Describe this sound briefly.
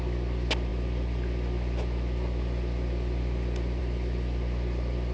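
Steady low electrical hum at an even level.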